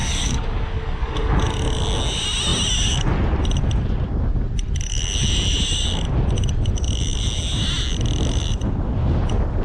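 Fishing reel drag buzzing in four bursts of a few seconds each as a hooked fish pulls line off the reel, over wind rumbling on the microphone.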